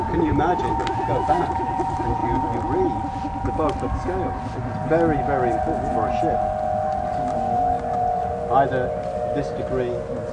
Tempelhofer Feld, Berlin, Deutschland - Berlin Sonic Places: Max Eastley, aeolian harps
Max Eastley talks about his aeolian harps installation during Berlin Sonic Places. The project Klang Orte Berlin/Berlin Sonic Places was initiated by Peter Cusack in the frame of his Residency at The DAAD Artists-in-Berlin Program and explores our relationship with and the importance of sound in the urban context.